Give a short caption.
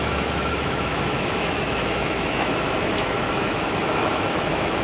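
Airbus A320 jet engines running on the runway, heard from a distance as a steady rushing noise with faint steady whining tones.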